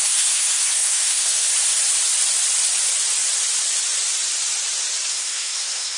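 White-noise hiss used as a production effect in a dance-track outro, thin and bright, slowly fading out.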